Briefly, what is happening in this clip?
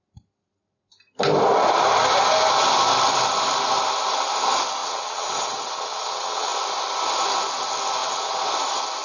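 A bench grinder's wheel grinding a small steel part clamped in a hand vise.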